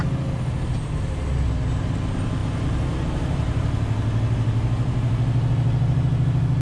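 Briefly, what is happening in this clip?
Semi-truck's diesel engine and road noise droning inside the cab as the truck gathers speed.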